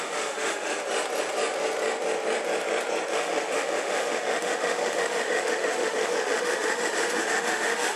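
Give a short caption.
O-gauge model trains running on three-rail track.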